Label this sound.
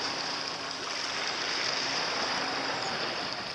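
wind and waves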